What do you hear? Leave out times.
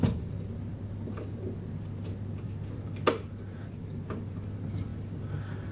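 Metal clinks and knocks from a cross-head screwdriver and the mower's handle parts as a screw is loosened and taken out of the lower handle mounting.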